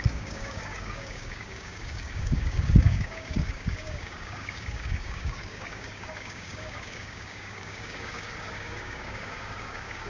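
Water trickling steadily from a pipe under a flat stone into a shallow concrete garden pond. A few low thumps on the microphone come in the first half, the loudest about two and a half seconds in.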